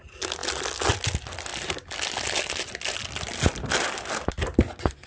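A clear plastic bag of small chrome hardware parts being handled and crinkled: a dense crackling that starts about half a second in and carries on with scattered sharper clicks.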